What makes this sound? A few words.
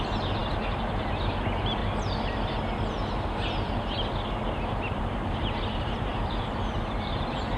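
diesel locomotive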